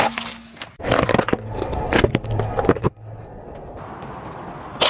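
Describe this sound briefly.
A car tyre rolling over and crushing a run of objects, a cardboard gift box, carrots and wafer ice-cream cones. It is heard as separate loud bouts of crunching, cracking and snapping, each starting and stopping sharply.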